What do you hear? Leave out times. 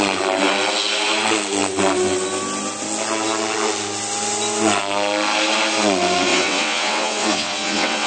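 Devil 420 electric RC helicopter flying 3D aerobatics: the motor and rotor whine rises and falls in pitch as the load changes through the manoeuvres.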